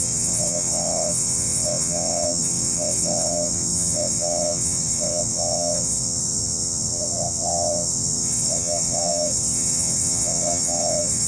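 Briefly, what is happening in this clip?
Spotted dove cooing over and over, short soft phrases following one another with barely a pause.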